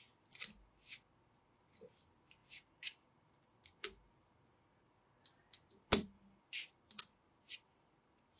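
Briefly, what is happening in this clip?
Small plastic building bricks clicking as they are pressed and snapped together by hand.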